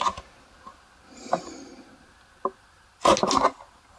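Clear plastic blister pack of a carded diecast toy being handled and opened: a few faint ticks, then a short burst of plastic crackling about three seconds in.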